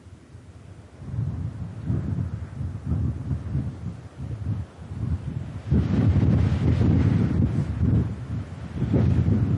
windy-mountain-plains by dwightsabeast (improved)
Edit of "windy mountain plains" by DwightSaBeast. Interference has been removed, as well as various noises caused by the author to create as smooth a resource as possible.
wind, mountain-wind